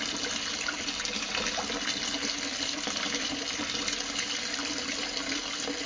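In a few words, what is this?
water pouring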